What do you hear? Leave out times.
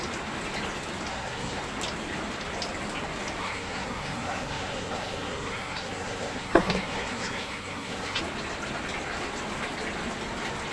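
Steady hiss of heavy rain.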